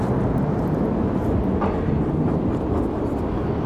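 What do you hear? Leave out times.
A vehicle engine running, a steady low rumble.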